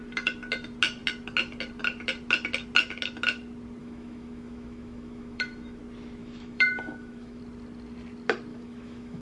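Plastic spoon stirring liquid in a glass measuring cup, clinking against the glass about four times a second for nearly four seconds. A few single ringing clinks follow later as the spoon is tapped or lifted against the glass.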